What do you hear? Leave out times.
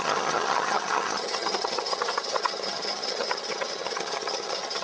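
A steady hiss from a live-steam gauge 1 model locomotive, with voices in the background.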